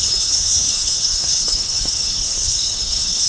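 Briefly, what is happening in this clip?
Night chorus of crickets and other insects: a steady, high-pitched trilling with a fine pulsing pattern woven through it.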